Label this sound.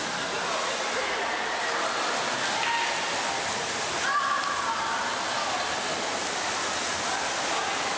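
swimming race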